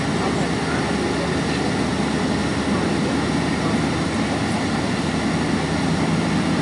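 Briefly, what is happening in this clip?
Steady engine and road noise inside a moving vehicle's cabin: a continuous low drone over tyre rumble.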